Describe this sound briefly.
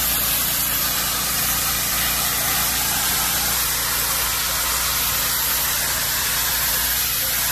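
Maximum 4200 PSI gas pressure washer running, its 420cc OHV engine humming under the loud, steady hiss of the high-pressure jet blasting concrete.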